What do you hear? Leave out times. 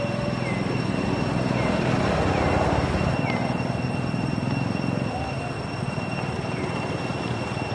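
Outdoor background noise.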